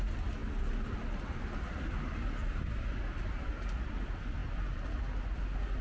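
City street ambience: a steady low rumble with light road traffic.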